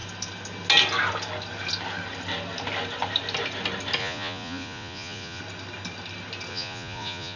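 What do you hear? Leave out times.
Watery mutton curry bubbling in a metal karahi on high heat.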